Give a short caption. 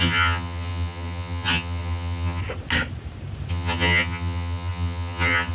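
Hands working wet, glossy slime in a glass dish.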